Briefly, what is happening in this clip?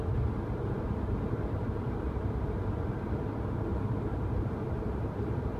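Steady car cabin road and engine noise while cruising at about 120 km/h.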